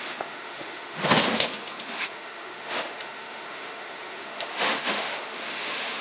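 Canvas swag and a plastic tarp rustling and crinkling in irregular bursts as the swag is unrolled and spread out by hand, the loudest burst about one and a half seconds in.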